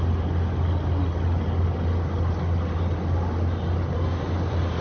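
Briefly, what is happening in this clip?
Syan 998 combine harvester running steadily under load while cutting wheat: a constant low engine drone with the noise of the header and threshing machinery.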